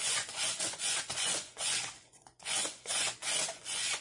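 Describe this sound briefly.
Hand-operated Slice-O-Matic slicer cutting raw potato into thin chips.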